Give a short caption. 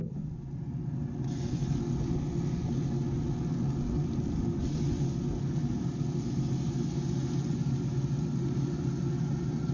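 Rough handling rumble.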